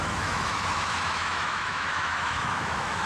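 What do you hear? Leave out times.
Twin turbofan engines of an Airbus A330 at takeoff thrust as the jet rolls down the runway and lifts off: a steady, loud jet-engine hiss.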